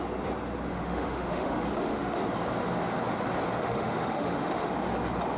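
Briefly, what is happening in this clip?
JR East GV-E400 diesel-electric railcar running through the station, its engine giving a low steady hum under the rumble of wheels on the rails, which swells as it passes.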